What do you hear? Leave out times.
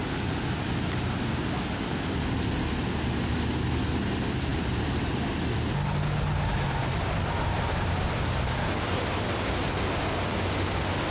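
Heavy rain and wind.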